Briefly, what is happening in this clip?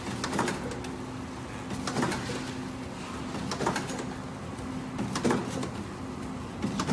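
Steady hum of sausage-production machinery.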